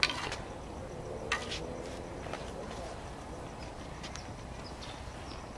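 Two sharp knocks of a tennis ball off a racquet and the court, a little over a second apart, the first louder, against faint outdoor quiet.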